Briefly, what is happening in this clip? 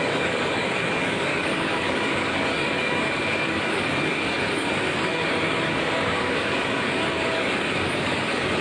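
UV flatbed printer running: a steady mechanical whir of the machine as it prints, with a faint high whine that swells and fades now and then.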